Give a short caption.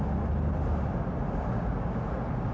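City street traffic heard from the roof of a moving car: a steady rumble of engines and tyres.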